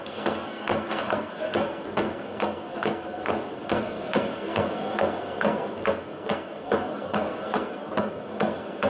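A fan's drum in the stands beaten in a steady, even rhythm, a little over two beats a second, over a background of crowd noise at an ice hockey rink.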